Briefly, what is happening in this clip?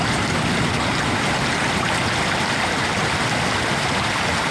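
Seawater from a coastal surge flowing down a flooded lane.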